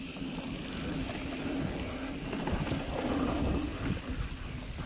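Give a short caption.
Mountain bike rolling fast down a dirt singletrack: knobbly tyres rumbling over the ground, with wind noise on the bike-mounted microphone.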